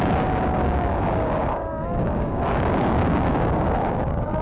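Electric motor and propeller of a Predator Z-51 RC plane, heard from its onboard camera: a steady whine that wavers and dips in pitch about two seconds in, over heavy wind rumble on the microphone.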